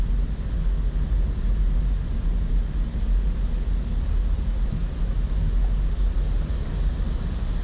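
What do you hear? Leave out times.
A 2017 Toyota 4Runner TRD Pro driving slowly on a dirt trail, its engine and tyres making a steady low rumble.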